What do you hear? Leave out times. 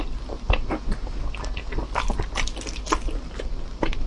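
Close-miked eating: biting into and chewing glazed pork belly, with many short mouth clicks and smacks and a few louder bites.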